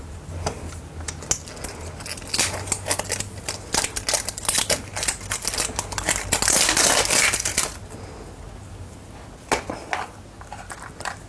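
Plastic shrink-wrap being peeled and torn off a plastic toy capsule egg: crinkling and crackling with scattered sharp clicks, thickest about six and a half seconds in. A couple of sharp clicks near the end as the plastic capsule is pried open.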